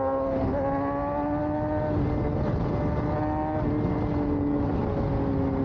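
Sport motorcycle engine running at freeway speed, its note rising gently and stepping in pitch a few times, under heavy wind rumble on the helmet microphone.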